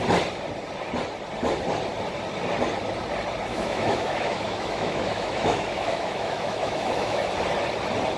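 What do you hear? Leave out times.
ET2M electric multiple unit running at speed, heard inside a passenger car: a steady rolling rumble of wheels on rails.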